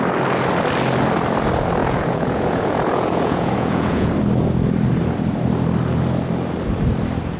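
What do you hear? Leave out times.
Single-engine floatplane's engine and propeller running on the water.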